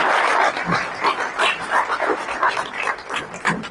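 Audience applauding, loudest at the start and thinning out to scattered claps toward the end.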